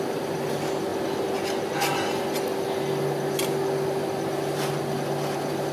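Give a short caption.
Steady hum of a rolled-ice-cream machine's refrigerated steel cold plate.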